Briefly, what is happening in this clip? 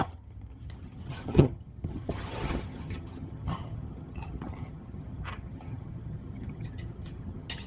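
Handling noise from a stainless steel table fork on a table: scattered clicks and taps as it is set down and picked up, with two stretches of rubbing and scraping.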